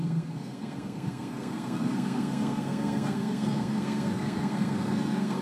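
Tour bus engine running steadily, a low drone, in old location sound played back over a room's loudspeakers.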